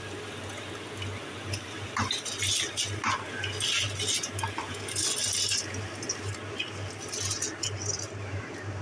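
Soaked parboiled rice being tipped from a steel bowl into a pot of boiling water. The bowl clinks against the aluminium pot a few times, and the grains pour into the water with a hissing rush, loudest from about one and a half to five and a half seconds in. A low hum runs underneath.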